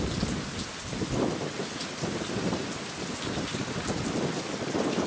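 Steady heavy rain, with many close drops hitting a nearby surface.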